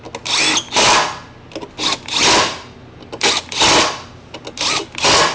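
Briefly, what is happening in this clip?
Cordless impact driver running down the fan bolts on a RedMax backpack blower engine in a string of short bursts, one bolt after another.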